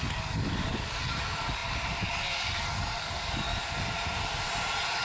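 Airbus A319 jet engines running at low taxi thrust, a steady whine and rush that grows slightly louder near the end as the airliner rolls toward the microphone, with irregular low buffeting of wind on the microphone.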